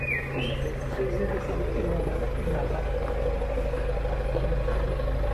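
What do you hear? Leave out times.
Outdoor street ambience beside a road.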